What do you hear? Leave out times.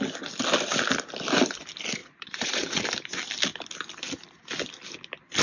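Thin plastic wrapping crinkling and rustling as it is pulled off a camera by hand.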